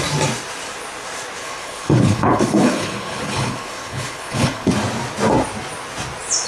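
Pine boards handled on a plywood workbench: a wood-on-wood scrape as a board slides across the top, then a string of wooden knocks as the boards are set down on edge and butted together, the loudest about a third of the way in and again past the middle.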